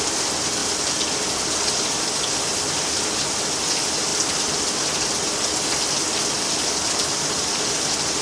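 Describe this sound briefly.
Steady rain falling and splashing on surfaces during a severe storm, an even hiss with no let-up.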